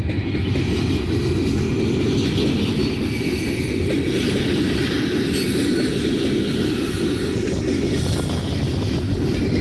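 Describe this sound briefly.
Freight train of coal gondola cars rolling past: a steady low rumble of steel wheels on rail, with intermittent high screeching from the wheels.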